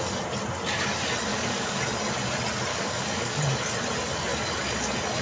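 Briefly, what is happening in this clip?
Tap water running steadily into a sink and splashing over fish being rinsed under the stream.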